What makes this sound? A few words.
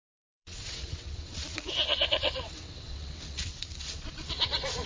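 sheep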